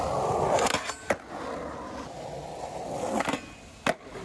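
Skateboard wheels rolling over smooth paving, broken by sharp clacks of the board about a second in and again near the end, when the board pops for a trick over a low ledge and comes down.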